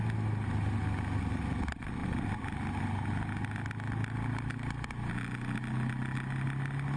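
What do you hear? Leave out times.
Motorcycle engine running at road speed with a steady rush of wind and road noise.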